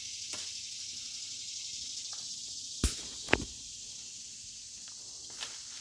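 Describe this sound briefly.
Dead branches cracking as they are broken out of a tree: a few light cracks.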